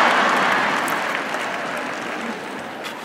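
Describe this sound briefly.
Studio audience clapping and laughing.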